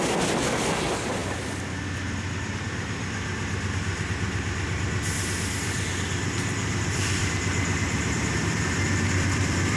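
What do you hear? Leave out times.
Freight cars rolling past over the rails, a dense steady rumble of wheels on track.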